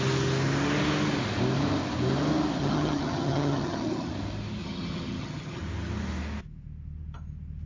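Truck and Jeep engines revving hard in repeated surges while the tyres spin on ice with no traction, pulling against a tow strap on a stuck vehicle. About two-thirds of the way through, the sound cuts suddenly to a quieter, steady low engine rumble.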